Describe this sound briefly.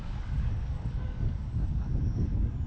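Wind buffeting a bike-mounted action camera's microphone over city traffic while riding a fixed-gear bike, a steady low rumble throughout.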